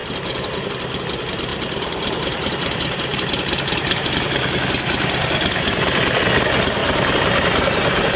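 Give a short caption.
Buell XB12SS Lightning's 1203 cc air-cooled V-twin engine idling steadily, with no revving.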